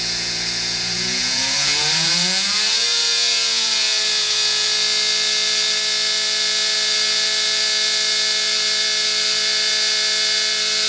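Supercharged 1293cc A-Series engine running on an engine dyno: revs climb about a second in, are held steady at high rpm for several seconds, then start to drop away right at the end.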